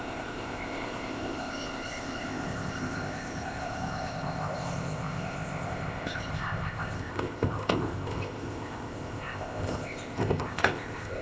Tours, France - Anatole France station
Recording of the tramways passing by in the Anatole France station, and the Saint-Julien church ringing the hour of the day.